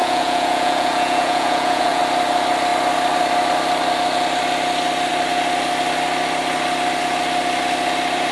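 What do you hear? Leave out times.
Engine-driven fire pump running at a steady speed, with a steady whine over the engine hum.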